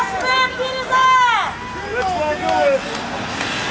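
Loud, high-pitched shouting voices, with one long yell that falls in pitch about a second in.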